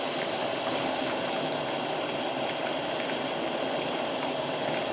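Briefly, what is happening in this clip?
Pot of water at a rolling boil with a dozen eggs in it on a gas stove: steady bubbling with a faint even hum underneath.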